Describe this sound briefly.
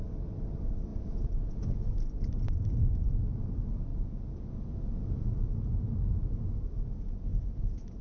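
Seat Leon driving along: a steady low rumble of road and engine noise, with a faint engine tone that drifts gently in pitch.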